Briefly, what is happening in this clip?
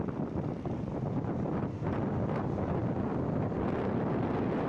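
Wind rushing over the microphone on a moving motorcycle.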